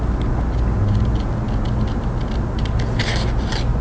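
Small pointed scissors snipping through patterned scrapbook paper in quick short cuts: faint at first, then a denser, louder run of snips near the end.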